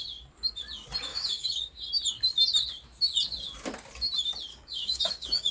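Caged canaries and finches chirping busily, many short, quick high chirps overlapping one another, with a couple of brief rustles.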